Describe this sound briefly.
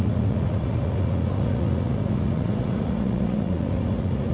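Mercedes-Benz Citaro C2 Ü Hybrid bus's diesel engine idling while the bus stands, heard from inside the passenger cabin as a steady low hum.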